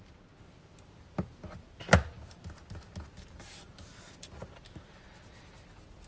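Hands handling and smoothing black cardstock on a cutting mat, with light rubbing and scattered small ticks. There is a sharp knock about two seconds in and a lighter one shortly before it.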